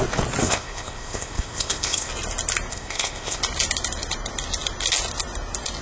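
A hockey card pack wrapper being crinkled and worked open by hand: an irregular run of small crackles and clicks, a pack that is hard to open.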